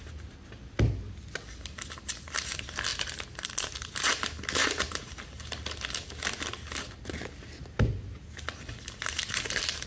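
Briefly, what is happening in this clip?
Plastic foil wrappers of 2019 Topps Allen & Ginter baseball card packs crinkling and tearing in repeated spells as pack after pack is ripped open and the cards handled. Three sharp knocks stand out, spread through the stretch.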